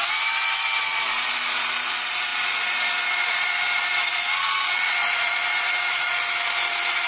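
Einhell GE-LC 36/35 Li cordless electric chainsaw, run on two 18 V batteries, spinning up with a rising whine over about a second, then running steadily as its chain cuts through a 10×10 cm square timber.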